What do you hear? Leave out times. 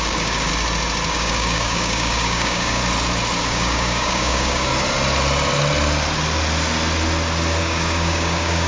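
1955 Land Rover Series 1 107's four-cylinder petrol engine running smoothly on a new Weber carburettor.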